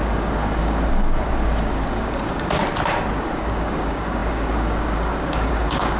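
Computer keyboard keystrokes as CAD commands are typed: a few sharp clicks about three seconds in and again about six seconds in, over a steady low electrical hum.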